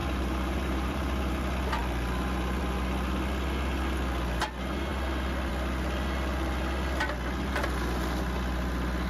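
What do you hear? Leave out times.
Engine of a Ditch Witch HT52132 trencher-backhoe running steadily and loudly at close range.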